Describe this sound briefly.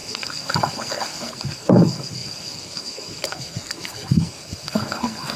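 Canoe moving down a river.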